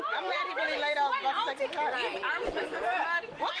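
Several people talking over one another: overlapping group chatter.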